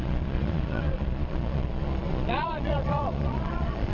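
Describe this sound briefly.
Loud, steady rush of aircraft engine and wind noise inside a small jump plane's cabin, the door open for the jump.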